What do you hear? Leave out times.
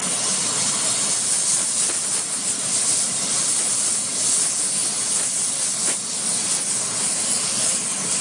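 Hand-held gas brazing torch flame with a high, even hiss, heating a steel cane-shredder hammer to braze a hard-facing alloy cord onto its edges.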